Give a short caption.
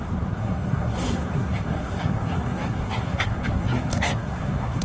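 Two Bichon Frise dogs panting and huffing as they wrestle and roll in play.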